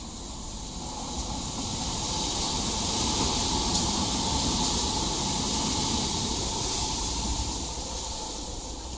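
National Express passenger train passing close by on the rails, its rumble and hiss swelling to a peak midway and fading as it goes, with a faint steady whine throughout.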